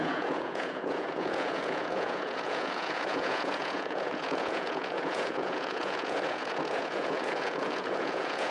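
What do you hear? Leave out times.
Many fireworks and firecrackers going off at once, their bangs and crackles running together into a continuous din with no pauses.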